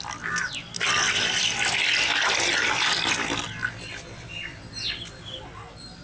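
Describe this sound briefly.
Milk being poured into a cooking pot in three long pours with short breaks.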